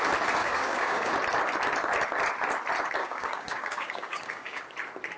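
Audience applauding, the dense clapping thinning out to scattered claps near the end.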